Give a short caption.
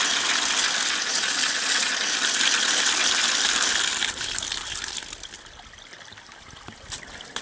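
A stream of water gushing onto green leafy vegetables in a woven bamboo basket as they are rubbed and rinsed by hand.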